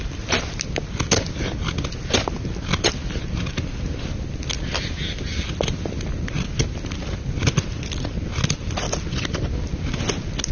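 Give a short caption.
Puukko knife blade shaving thin curls down a dry wooden stick to make a feather stick: a run of short, irregular cutting strokes with sharp clicks and scrapes.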